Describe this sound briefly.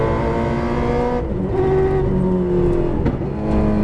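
Holden Torana touring car's V8 engine, heard from inside the car under race load. The pitch falls as the car brakes and slows for a corner.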